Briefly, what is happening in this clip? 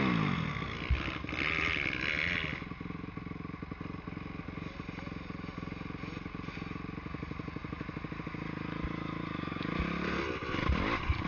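Motocross bike engine idling.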